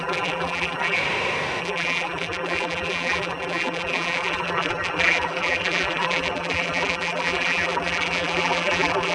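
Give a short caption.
Airliner engines running.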